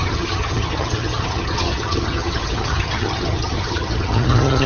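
Steady trickle of water from an aquarium's filter over a constant low hum.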